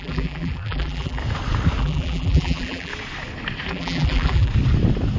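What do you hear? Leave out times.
Wind rushing over the microphone of a camera on a mountain bike riding down a dirt forest singletrack, mixed with the tyre noise of rolling over dirt, stones and dry leaves.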